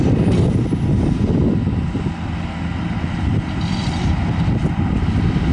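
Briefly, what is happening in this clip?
Deutz 6160P tractor engine running steadily under load while it pulls a Lely Welger RP 245 Profi baler-wrapper that is baling silage.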